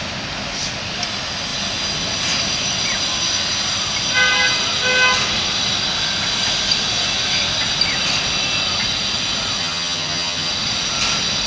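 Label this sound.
cockatiel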